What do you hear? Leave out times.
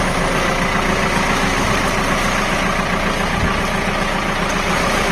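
Engines of an RNLI launch tractor and an inshore lifeboat's outboard motors running steadily at the water's edge.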